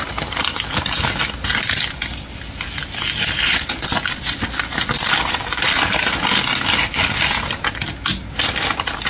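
Paper envelope rustling and crinkling as it is opened by hand, with a clear plastic sleeve crackling as it is pulled out and handled: irregular rustles and small clicks.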